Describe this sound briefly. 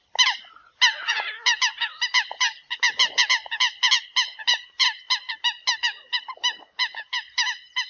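Eurasian coots calling.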